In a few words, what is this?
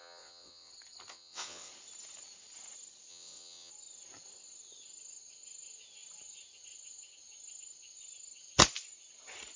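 slingshot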